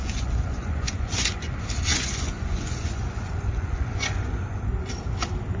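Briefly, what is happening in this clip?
Crickets chirping in a steady, high-pitched continuous trill, with a few faint rustles and clicks of a hand working loose soil and dry twigs.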